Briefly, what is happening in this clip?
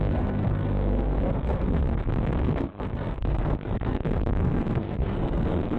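FPV racing quadcopter's brushless motors and propellers buzzing loudly, their pitch rising and falling over and over as the throttle changes through the turns, with a few brief dips in level where the throttle is chopped.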